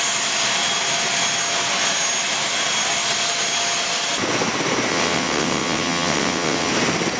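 Steady aircraft engine noise from a C-130 Hercules transport plane on the apron: a constant rush with several high, thin whining tones. About four and a half seconds in it cuts abruptly to a louder, rougher rush of outdoor noise without the whine.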